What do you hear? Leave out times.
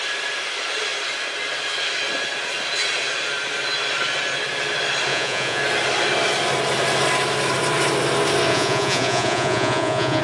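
Loaded coal hopper cars rolling past on the rails.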